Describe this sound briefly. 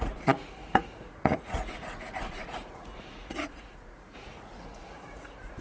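Kitchen knife chopping pulled pork on a wooden cutting board.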